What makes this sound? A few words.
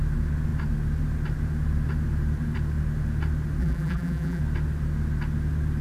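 ticking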